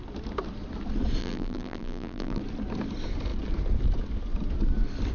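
Wind buffeting the microphone over the steady rumble of an electric off-road mobility scooter rolling across bumpy, muddy grass.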